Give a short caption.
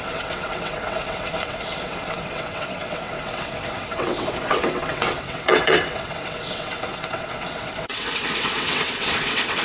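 Thick prawn masala curry simmering in a clay pot, with faint bubbling over a steady hum.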